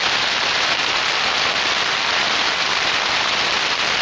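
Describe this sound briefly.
Steady rain falling, an even hiss that holds the same level throughout.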